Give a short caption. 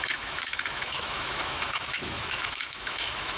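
Golden snub-nosed monkey chewing food, with scattered crackly clicks and crunches over a steady hiss like light rain.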